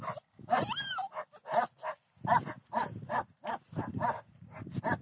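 Small puppies grunting and growling in quick short bursts as they tussle, with one high squealing whine about a second in.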